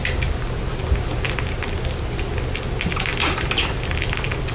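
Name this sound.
kitten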